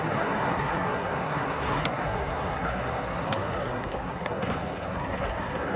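BMW E21 323i straight-six engine running at a steady cruise, with wind and road noise rushing into the open-topped cabin. A faint whine dips in pitch through the middle and rises again near the end.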